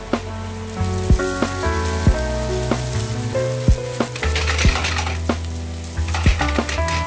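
Finely chopped onion sizzling in oil in a metal frying pan, stirred with a spatula, with stronger bursts of sizzling and scraping about halfway through and again near the end as the onion is turned over.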